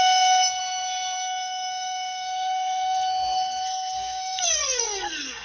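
Masterline SH-P1 hair dryer's small motor running with a steady high whine. Its fan impeller has slipped off the motor shaft, so the motor spins free without blowing air. Near the end it is switched off and winds down in a falling whine.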